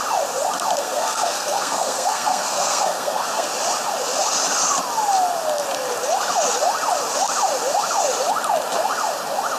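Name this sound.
siren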